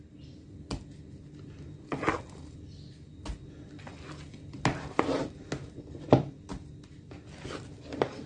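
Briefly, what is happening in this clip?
Spatula scraping and knocking against a mixing bowl as creamed margarine is scooped into whipped egg-yolk batter: irregular short scrapes and soft squishes with several sharp knocks, over a low steady hum.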